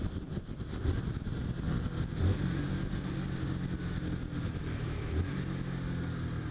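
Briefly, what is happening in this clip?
Honda CG 150 Fan's single-cylinder engine running on the move, under heavy wind rush and tyre hiss on a wet road.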